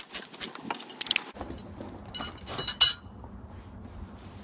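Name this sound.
metal hardware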